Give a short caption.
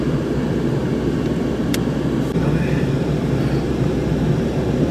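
Steady low rumble of an idling vehicle engine, with a few sharp clicks.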